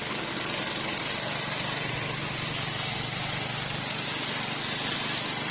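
Sugarcane juice crusher running with a steady low mechanical hum while a cane stalk is fed through its rollers and crushed.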